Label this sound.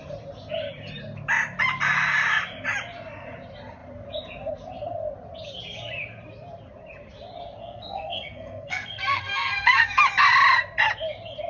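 rooster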